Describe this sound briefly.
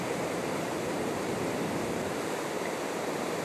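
Steady rushing of flowing water, an even hiss with no separate splashes standing out.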